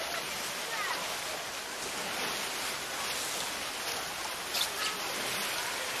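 Rushing, churning water of a river rapids ride around a circular raft, a steady rush.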